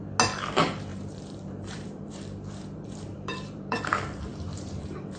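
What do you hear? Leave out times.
Metal spoon stirring marinated raw chicken pieces in a glass bowl: a soft, wet mixing sound with a few clinks of the spoon against the glass.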